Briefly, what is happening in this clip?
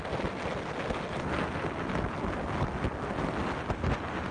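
Wind buffeting the microphone in a small open motorboat running at speed, with rushing water and spray off the hull and the motor's steady hum underneath.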